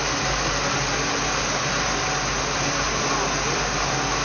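A 5000 L stainless steel liquid detergent mixing tank running: a steady machine hum from the agitator drive, under the even rushing churn of the paddle stirring the foaming liquid.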